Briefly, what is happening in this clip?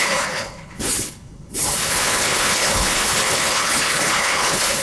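Paint spray gun hissing as the ceiling is sprayed, in on-off bursts as the trigger is pulled and released.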